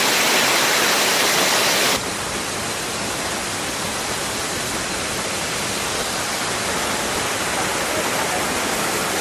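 Steady rush of a waterfall and its swollen, muddy stream in heavy flow after heavy rain. The sound drops abruptly to a quieter rush about one and a half seconds in.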